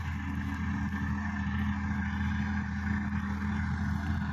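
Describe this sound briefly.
Sonalika DI-50 RX tractor's diesel engine running steadily under load while pulling a rotary tiller through the soil.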